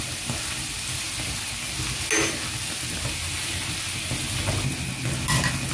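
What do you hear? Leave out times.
Koeksister dough balls frying in hot oil in a stainless steel pan, a faint steady sizzle as they are turned over.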